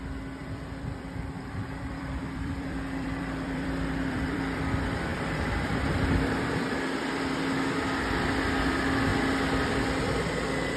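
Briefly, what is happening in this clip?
Genie GTH-5519 telehandler's engine running steadily while it handles a steel pipe.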